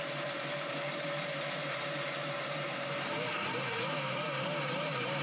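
A machine running steadily with a whining tone that begins to warble about three and a half seconds in.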